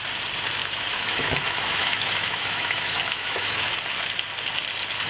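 Jerk-marinated beef steak frying in hot oil in a non-stick pot: a steady sizzle with fine crackling.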